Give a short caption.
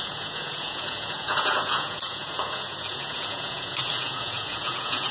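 Onion masala with a dollop of curd sizzling in ghee in a kadai on the flame.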